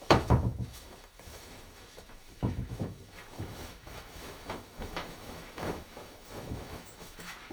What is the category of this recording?
Sound effects > Objects / House appliances